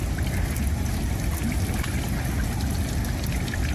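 Water trickling and lapping around a kayak, over a steady low rumble, with one sharp click about two seconds in.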